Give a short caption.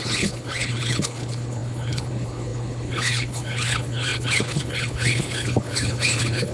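Axial SCX24 1/24-scale RC crawler climbing over logs: its small electric motor and gears whining in short spurts as the throttle is worked, with squeaks, scrapes and a few light knocks of the tyres and chassis on the wood.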